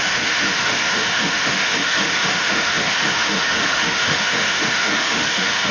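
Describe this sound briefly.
Loud, steady hiss of steam escaping from the BR Standard Class 8 steam locomotive 71000 'Duke of Gloucester' standing in a platform.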